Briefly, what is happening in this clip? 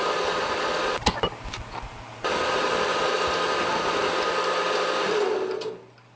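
Benchtop milling machine running.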